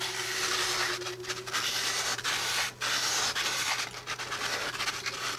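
Fine P400 sandpaper rubbing back and forth around a starter motor armature's copper commutator: a scratchy hiss in strokes with short breaks between them. The sanding polishes carbon dust and dirt off the soft copper so the brushes make better contact.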